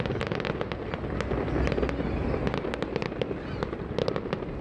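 Aerial fireworks bursting: a rapid, irregular run of sharp cracks and pops, dozens of reports over a low rumble.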